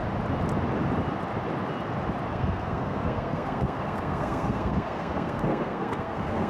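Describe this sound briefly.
Wind buffeting an outdoor microphone over a steady low rumble of harbour and distant ship noise, with a faint high pip repeating evenly in the background.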